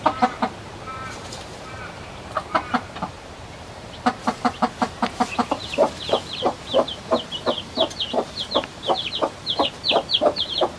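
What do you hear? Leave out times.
Broody hen clucking softly in runs of quick, rhythmic clucks.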